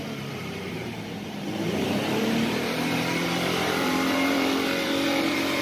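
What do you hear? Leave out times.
A car engine running.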